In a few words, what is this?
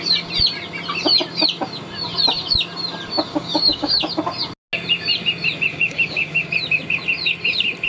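chicks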